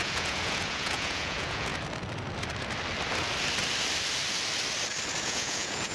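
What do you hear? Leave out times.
Steady rush of wind buffeting the microphone aboard a speedboat running at speed, with the boat's motor and water noise underneath.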